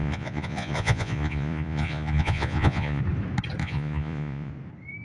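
Aerial firework shells bursting overhead: a rapid run of sharp crackles and pops that thins out and dies away about three and a half to four and a half seconds in.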